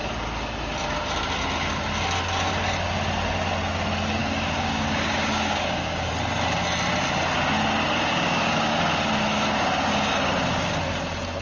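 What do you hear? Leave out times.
Unimog truck engine running steadily under load on a steep off-road slope.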